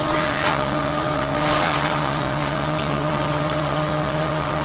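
A steady, even motor hum with a constant low pitch, engine-like, with faint chewing of noodles over it.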